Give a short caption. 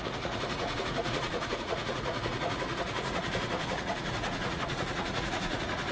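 Union Pacific 844, a 4-8-4 steam locomotive, working upgrade, its exhaust beating in a rapid, even stream of chuffs heard from a car pacing alongside.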